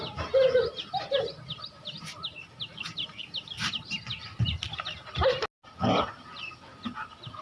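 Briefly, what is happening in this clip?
Scattered bird calls and clucking of fowl, short and irregular, with small knocks between them.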